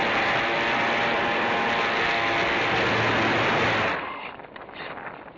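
Electric model plane's motor and propeller running in flight, heard from an onboard camera, with air rushing over the microphone. About three-quarters of the way in the sound drops suddenly to a quieter, fluttering wind rush.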